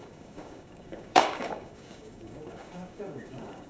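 A single loud, sharp clack about one and a half seconds in, ringing briefly before it dies away, over faint footsteps on pavement and faint distant voices.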